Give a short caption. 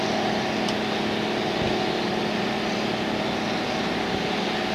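An engine running steadily: a constant hum with several steady tones.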